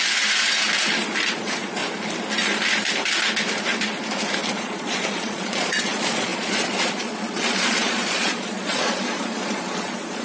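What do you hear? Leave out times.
A pan of milk tea with ginger simmering on a gas stove burner: a steady hiss with bubbling and clinks of pots and utensils.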